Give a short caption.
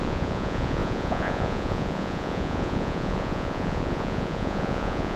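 Steady rush of river current, with wind rumbling on the microphone.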